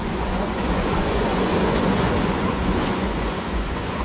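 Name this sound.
sea waves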